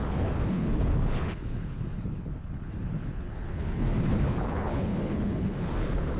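Wind rushing over the camera microphone in paraglider flight: a loud, low buffeting rumble that swells and eases.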